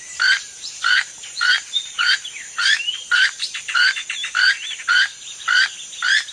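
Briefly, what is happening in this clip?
Keel-billed toucan calling.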